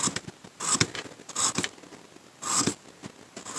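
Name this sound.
carving tool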